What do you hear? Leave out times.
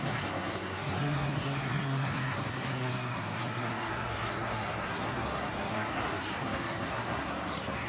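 A motor vehicle going by.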